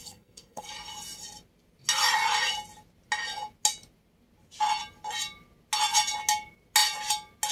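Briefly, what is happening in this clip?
A utensil scraping cooked chicken doner out of a frying pan, about a dozen uneven scrapes and knocks against the pan, several with a short ringing note.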